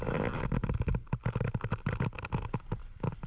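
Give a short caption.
Wind buffeting the camera's covered microphone.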